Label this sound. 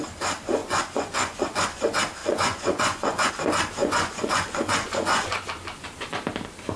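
hand plane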